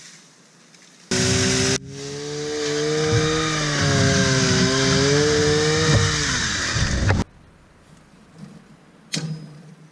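Chainsaw running hard while cutting bamboo, its pitch sagging and recovering as the chain bites. It starts suddenly, drops out for a moment, then builds, and cuts off sharply about seven seconds in.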